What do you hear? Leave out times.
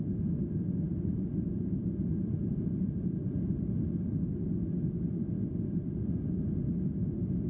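Boeing 737-800 cabin during the takeoff roll: the CFM56 jet engines at takeoff power give a steady, low, loud noise.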